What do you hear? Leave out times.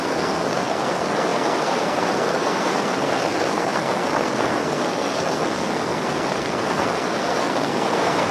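Steady wind and road noise on a camera mounted on a Yamaha XT1200Z Super Ténéré motorcycle riding at steady speed, with the bike's parallel-twin engine running under it.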